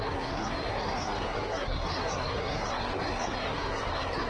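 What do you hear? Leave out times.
Steady, even hum of an Airbus A320's jet engines at taxi power across the airfield, with rapid high chirps repeating throughout.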